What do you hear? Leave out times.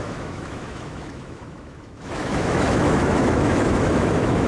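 Ocean surf washing steadily, fading slowly over most of the stretch.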